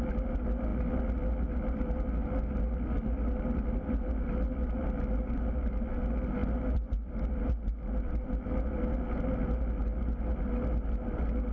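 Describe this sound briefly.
Steady wind rumble on the microphone of a camera mounted on a moving bicycle, with road noise from the tyres on asphalt and a steady hum.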